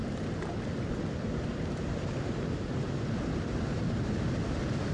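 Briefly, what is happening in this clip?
Ambient sea sound of waves washing on a shore, with wind.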